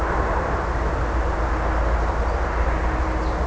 Lithuania, Atkociskes, a plane and soundscape
small plane entering autumnal soundscape
24 October, 14:15